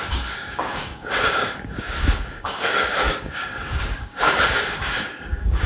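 A man breathing hard to catch his breath after an exercise interval: heavy, noisy breaths about every second or so.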